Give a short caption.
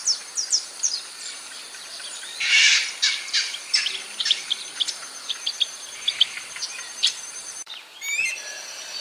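Wild birds chirping and calling in short high notes.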